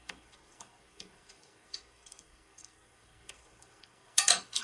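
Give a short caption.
Scattered light clicks and taps of a screwdriver at the mounting screws of an aluminium CPU heatsink being held onto a 2010 Mac Pro processor tray.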